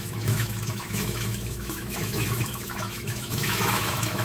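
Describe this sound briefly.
Kitchen tap running into a steel bowl of prawns while hands rinse them under the stream, with water splashing steadily.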